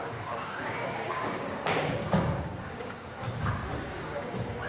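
Several electric RC off-road cars racing, their motors whining up and down in pitch as they accelerate and slow. There are two sharp knocks about two seconds in.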